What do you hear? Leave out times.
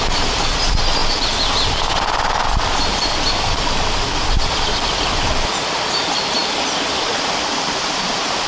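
Outdoor nature ambience: a steady rushing noise with birds chirping and trilling on and off.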